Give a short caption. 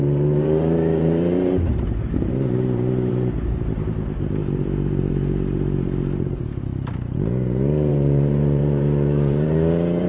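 Yamaha naked motorcycle's engine pulling away at low speed. Its note rises and drops back at each of several gear changes, holds steady briefly.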